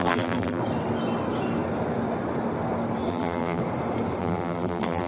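Wild songbirds calling: a few thin, high whistled notes and short high chirps repeating every second or two over a steady outdoor hiss, with a footstep near the start.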